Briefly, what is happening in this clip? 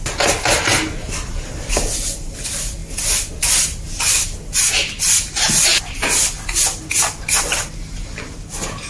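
Sawdust being swept up with a brush into a plastic dustpan and tipped into a plastic tub: a quick series of short scraping, brushing strokes.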